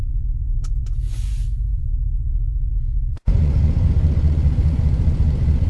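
Ram 1500 pickup's engine idling, a steady low rumble heard from inside the cab, with a couple of light clicks and a brief hiss about a second in. After a cut a little past halfway, the idle is louder and heavier, heard from behind the truck.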